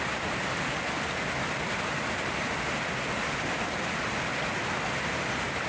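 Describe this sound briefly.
Steady rush of water pouring over a low dam spillway and splashing through rocky riffles in the stream below, with no change in level throughout.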